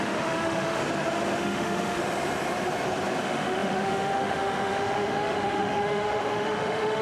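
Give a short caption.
Hokuriku Shinkansen E7/W7-series train pulling out of the station, its traction motors whining in several tones that rise slowly and steadily in pitch as it gathers speed. The whine sits over a steady rolling rumble of the cars passing close by.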